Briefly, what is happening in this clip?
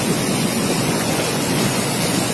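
Steady rushing of cyclone storm-surge seawater flooding inland over the ground.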